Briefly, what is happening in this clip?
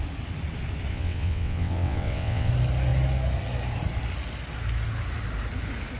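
City street noise.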